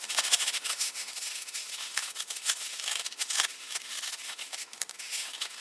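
Paper tissue scrubbing over the solder joints of a circuit board, a faint, irregular run of quick scratchy rubs as flux paste residue is wiped off.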